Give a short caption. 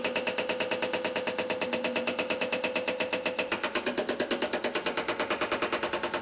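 Excavator-mounted hydraulic breaker hammering with rapid, evenly spaced blows over a running engine.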